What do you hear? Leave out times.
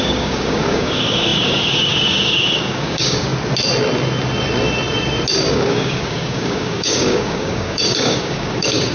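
Two metal Beyblades, Storm Pegasus and a defense-type combo with an Eagle metal wheel, spinning in a plastic stadium: a steady whir from the tips on the floor, with sharp metallic clinks as the tops collide.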